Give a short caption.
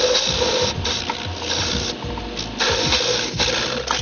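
Homemade concrete-bed metal lathe turning down an aluminum plate.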